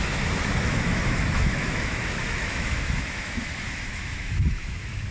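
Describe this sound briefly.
A small stream of runoff water rushing over beach pebbles, with surf washing in behind, and wind rumbling on the microphone.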